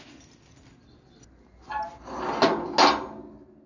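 Metal jangling and clanking, rising a little over two seconds in and peaking about three seconds in before fading, with a brief voice sound just before it.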